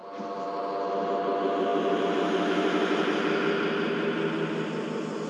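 Dark ambient drone from an audiobook's intro soundtrack: a sustained hum of several held tones over a hiss, fading in after a short dip at the start and holding steady.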